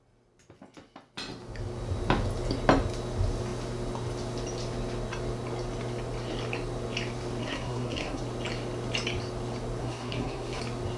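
After a second and a half of silence, a steady low hum with a couple of sharp clinks of a metal knife and fork on a ceramic plate about two and two and a half seconds in, then fainter light clicks.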